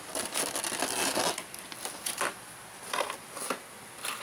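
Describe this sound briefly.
Clear plastic packaging, a bag and blister trays, crinkling and clicking as it is handled and pulled open.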